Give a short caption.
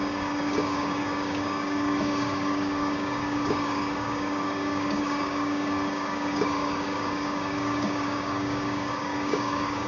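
2003 Okamoto PSG63DX surface grinder running.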